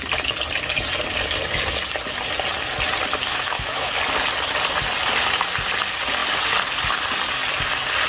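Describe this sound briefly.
Tempura deep-frying in hot oil.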